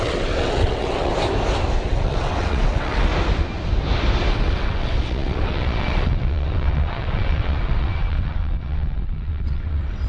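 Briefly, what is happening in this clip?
Boeing 727 jet on landing approach: steady jet roar from its rear-mounted Pratt & Whitney JT8D turbofans.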